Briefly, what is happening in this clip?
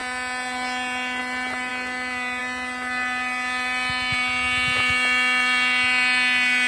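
Cox Pee Wee .020 two-stroke glow engine running flat out on a model plane.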